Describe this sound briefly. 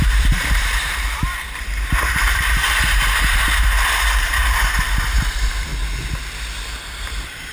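Skis sliding and scraping over packed snow on a downhill run, with wind buffeting the microphone as a deep rumble.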